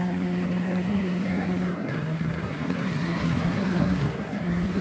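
Diesel tractor engine running hard under full load in a tug-of-war pull, a loud steady drone. About two seconds in the engine note drops as it lugs down, then climbs back near the end.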